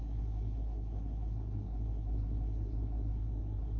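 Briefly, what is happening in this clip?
Kawasaki Z1000's inline-four engine idling steadily.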